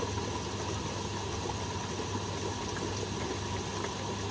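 Steady low mechanical hum with a faint high hiss over it and a few light ticks.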